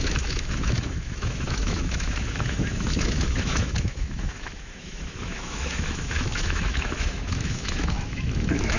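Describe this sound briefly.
Mountain bike riding fast down a dirt forest trail: steady wind rush on the camera's microphone, with the tyres crunching over dirt, rocks and roots and the bike knocking and rattling over the bumps.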